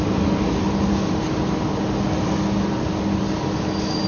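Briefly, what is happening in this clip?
Steady low rumble and hum of a metro train running in the tunnel, slowly easing off.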